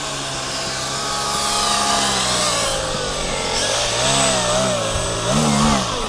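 RC Pitts model biplane's motor and propeller buzzing as it taxis toward the camera. The pitch swells and drops twice as the throttle is blipped, then falls away as the plane passes close by.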